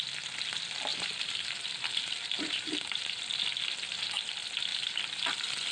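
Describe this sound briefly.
Sliced onions and curry leaves frying in hot oil in a kadai, a steady sizzling hiss with small crackles.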